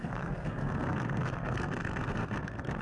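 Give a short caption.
Steady rushing, rumbling ride noise from a camera carried on a mountain bike riding a wet, muddy track. Wind on the microphone mixes with the tyres rolling through mud and puddles and a constant fine rattle from the bike over the rough ground.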